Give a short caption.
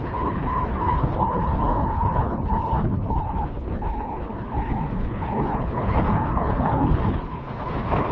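Paragliding variometer beeping a steady run of short climb-tone beeps whose pitch drifts gently up and down, over wind rushing across the microphone in flight.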